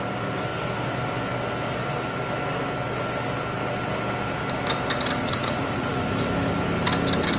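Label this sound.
milling machine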